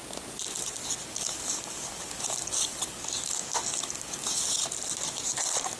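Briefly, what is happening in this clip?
Irregular close rustling, crinkling and clicking of a hand fumbling right at the microphone.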